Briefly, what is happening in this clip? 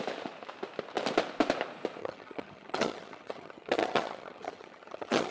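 Fireworks going off: a dense, irregular run of bangs and crackles.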